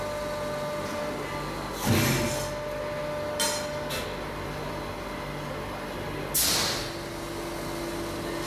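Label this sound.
machinery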